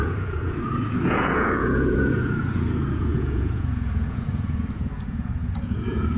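Street traffic: a motor vehicle passing, loudest about a second in, over a steady low rumble.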